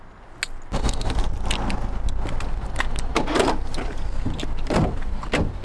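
A car door being opened, with clicks and knocks from the handle and latch, over a loud low rumble on the microphone that sets in about half a second in.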